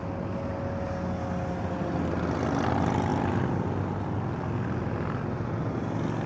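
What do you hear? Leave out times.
Motorcycles passing one after another on a highway, their engines swelling and fading as each goes by over a steady hum of traffic.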